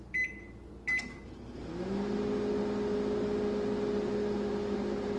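Microwave oven keypad beeping twice with button clicks, then the oven starting up about one and a half seconds in and running with a steady hum.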